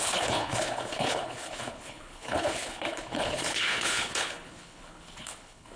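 Plastic basket and its hinged lid rattling and knocking, in several bursts of clicks and scrapes as a monkey clambers in and out of it.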